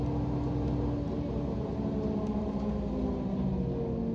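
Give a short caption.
Heuliez GX127 city bus's diesel engine and drivetrain heard from inside while driving.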